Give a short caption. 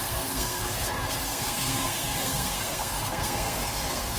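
Laser cutting machine at work, a steady hiss and machine hum with a few faint steady whining tones as the head traces the cuts.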